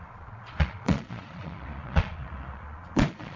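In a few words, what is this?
fireworks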